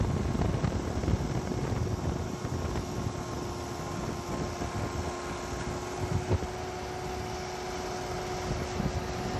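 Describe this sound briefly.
Car running along a paved road, heard from inside the cabin: a continuous rumble of engine and tyres with a steady hum.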